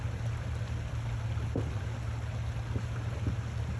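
Off-road vehicle's engine running low and steady as it crawls the trail, with a few short knocks, the loudest about two seconds in.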